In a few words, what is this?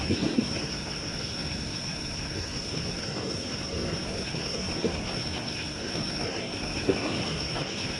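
insects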